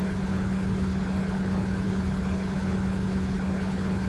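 Steady low machine hum: one constant tone with a faint rumble beneath it, unchanging throughout.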